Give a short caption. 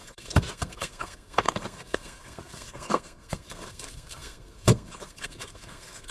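Gloved hands pressing and smoothing wet cement mortar onto a cement-soaked knitted hat: wet scraping and rubbing with scattered, irregular soft knocks.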